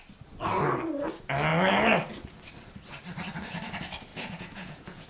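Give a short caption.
Small dog growling and snarling at a hand teasing it, with panting between the growls.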